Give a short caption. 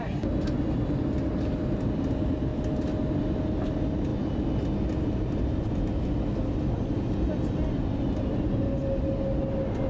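Jet airliner engines and cabin noise heard from a window seat: a loud, steady rumble with a held hum as the plane moves over the airfield.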